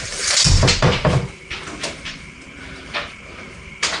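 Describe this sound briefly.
Light clicks and knocks from handling things at a cabinet while measuring a gap.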